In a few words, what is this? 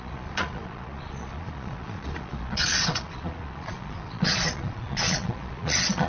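ratchet wrench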